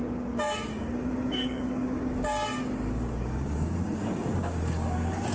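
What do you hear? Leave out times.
Diesel engine of a SANY wide-body mining dump truck running as the truck drives slowly.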